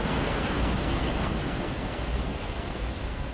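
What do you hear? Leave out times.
Steady rushing noise of sea water and broken brash ice washing along a ship's hull.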